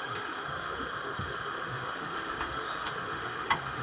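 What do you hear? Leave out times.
Steel wrench clicking against the bolts of a front wheel hub bearing as they are tightened: a few sharp metallic clicks.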